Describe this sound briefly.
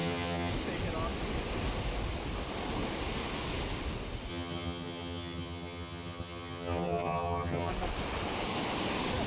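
Ocean surf washing up a beach, with heavy wind buffeting the microphone. It starts abruptly after a moment of silence.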